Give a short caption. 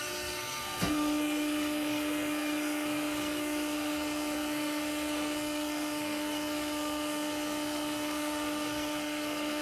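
Hydraulic power unit of a used-clothes baler running with a steady hum.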